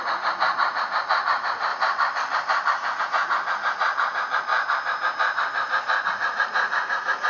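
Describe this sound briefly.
Sound-equipped H0n3 model steam locomotive playing rapid, steady exhaust chuffs through its small onboard speaker as it pulls a freight train.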